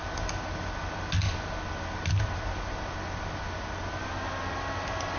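Computer keyboard and mouse clicks: a few light clicks, two louder keystrokes about a second apart, over a faint steady hum.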